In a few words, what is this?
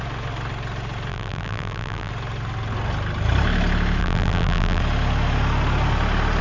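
tractor engine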